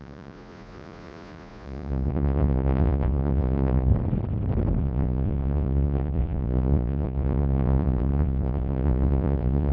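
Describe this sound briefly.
Wind buffeting the microphone.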